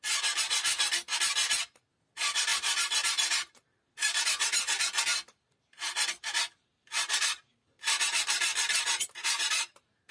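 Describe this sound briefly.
A steel file rasping across the teeth of a hand saw clamped in wooden jaws, the strokes of saw sharpening.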